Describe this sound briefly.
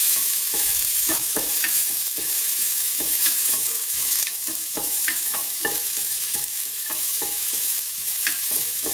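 Chopped onions, shallots and fennel seeds sizzling in oil in a stainless steel pan, with a steady high hiss, while a utensil stirring them scrapes and clicks irregularly against the pan.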